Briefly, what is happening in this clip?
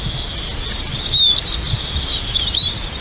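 A flock of small songbirds chirps and twitters continuously in a dense, overlapping chorus. A few low thumps and one sharp click come through underneath.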